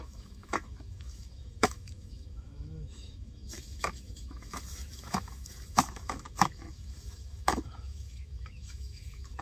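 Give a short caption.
Hammer striking the top of a steel fence pole.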